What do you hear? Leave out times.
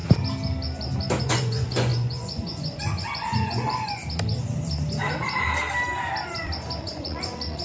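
A rooster crowing several times, about three calls.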